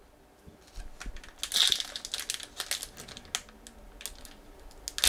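Foil wrapper of a Skybox Metal Universe hockey card pack crinkling and tearing as it is worked open by hand. Quick crackles start about half a second in and are loudest about one and a half seconds in and near the end. The wrapper is hard to tear.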